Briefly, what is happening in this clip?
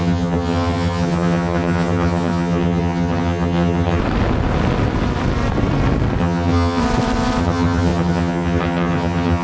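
DJI F550 hexcopter's six electric motors and propellers buzzing as it flies, the pitch shifting a few times as it manoeuvres, with wind rushing over the on-board camera's microphone.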